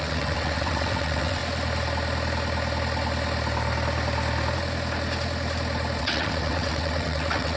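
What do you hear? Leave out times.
JCB 3DX backhoe loader's diesel engine running steadily while its backhoe digs and swings earth.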